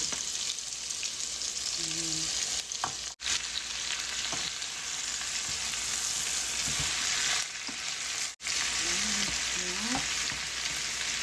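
Beef strips and vegetables sizzling in a hot nonstick wok while stirred with a spatula: a steady loud hiss with light scrapes. The sound cuts out sharply twice for a moment.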